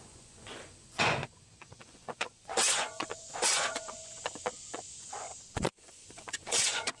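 Handling noise as the camera is picked up and moved: a series of irregular knocks, scrapes and rustles, several of them louder, with no saw running.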